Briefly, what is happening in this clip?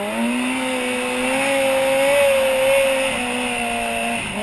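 Stunt motorcycle's engine heard from a camera on the bike.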